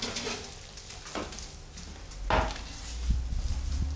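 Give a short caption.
Metal roasting tray handled out of the oven and set down on a granite countertop: a few light knocks.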